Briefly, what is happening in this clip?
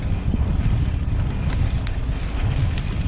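Wind buffeting the microphone while riding a bicycle, a heavy low rumble that rises and falls, with scattered small clicks and rattles.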